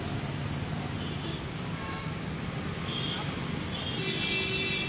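Steady road traffic noise with indistinct voices. A vehicle horn sounds briefly about three seconds in and again for about a second near the end.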